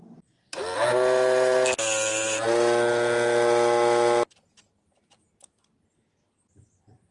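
A small homemade DC-motor grinder with a red abrasive disc spins up with a rising whine about half a second in. It runs at a steady pitch for nearly four seconds, its tone dipping briefly near the middle, then cuts off suddenly. A few faint clicks of handling follow.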